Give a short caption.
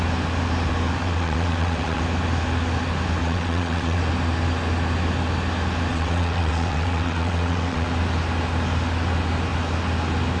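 A steady low hum with a hiss over it.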